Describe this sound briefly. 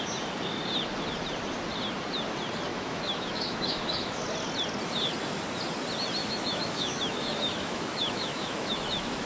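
Steady rush of falling water from a waterfall.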